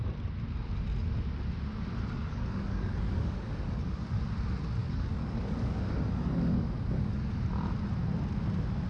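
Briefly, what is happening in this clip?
Riding a scooter in traffic: steady wind buffeting the microphone over the scooter's engine and passing road traffic, a dense low rumble throughout.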